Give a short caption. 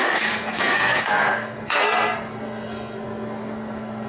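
KZ100 compressed-air power hammer, run as a treadle hammer, striking a hot steel bar on the anvil. A few blows come first.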